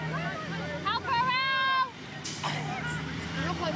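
Several players calling and shouting at once during a Ki-o-Rahi game, no clear words, with one long high-pitched shout about a second in.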